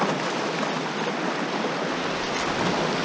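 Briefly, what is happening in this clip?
Whitewater rushing around a canoe running a rapid: a loud, steady rush of water and spray, with a few brief knocks.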